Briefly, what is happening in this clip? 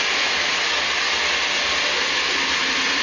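A short click.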